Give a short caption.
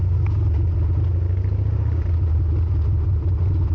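Harley-Davidson Sportster XL1200C's air-cooled V-twin running steadily under way through a short open exhaust pipe, loud and low-pitched, with a few light clicks.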